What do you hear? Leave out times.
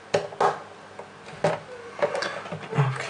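Scattered small clicks and taps of a precision screwdriver and the phone's plastic parts being handled on a workbench.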